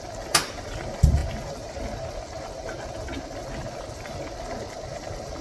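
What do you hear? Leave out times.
Steady kitchen background hum.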